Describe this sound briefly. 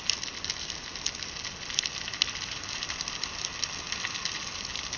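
Underwater reef ambience: the steady crackle of snapping shrimp, a dense hiss of tiny clicks.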